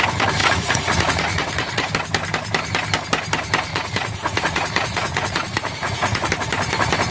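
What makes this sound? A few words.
power hammer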